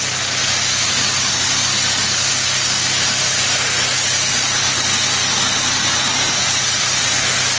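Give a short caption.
A 500-bar high-pressure water jet blasting stainless steel pipe, a loud steady hiss over a low hum.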